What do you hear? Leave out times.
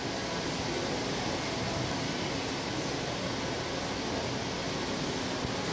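Steady rushing room noise of a gym, like air-conditioning or ventilation, with a faint low hum.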